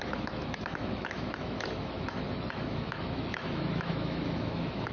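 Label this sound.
hammer and chisel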